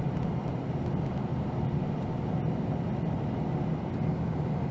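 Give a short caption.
Steady rumble of a car's engine and road noise heard inside the moving vehicle.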